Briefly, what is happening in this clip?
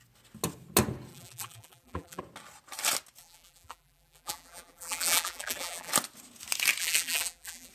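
Pair of old steel shears snipping through a paper till receipt: a string of short cuts with the paper crinkling as it is handled, showing the vintage shears still cut.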